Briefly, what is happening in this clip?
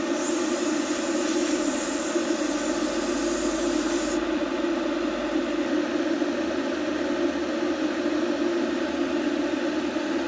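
A steady, unchanging mechanical hum with no starts, stops or change in pitch.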